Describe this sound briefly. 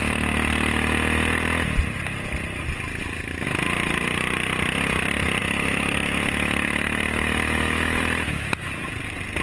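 Racing lawn mower's Briggs & Stratton Vanguard engine running hard at full throttle.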